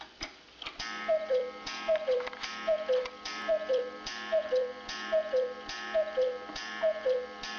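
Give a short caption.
Rombach und Haas Black Forest cuckoo clock calling the hour with its bellows and pipes: nine falling two-note "cu-ckoo" calls, evenly spaced, each with a soft click of the mechanism. The movement ticks before and after the calls.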